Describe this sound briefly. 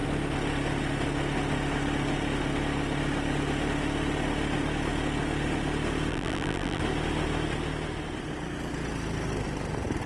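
Small Honda off-road machine's engine running while being ridden across lake ice.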